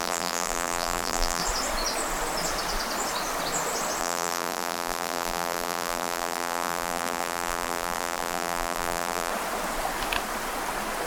Soundscapes > Nature
A light brook rushing through Fern Canyon in the Redwoods of Northern California. Recorded with a Tascam d-05 field recorder